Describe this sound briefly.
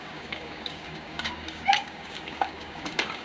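Scattered clicks, taps and rustles of a scooter's wiring harness, its plastic connectors and corrugated sheathing being handled, over a steady low hum.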